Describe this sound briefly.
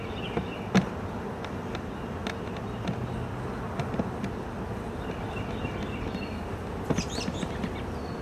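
Honeybees buzzing steadily around an open hive, with scattered soft clicks and cracks as a knife cuts capped drone comb out of a wooden frame.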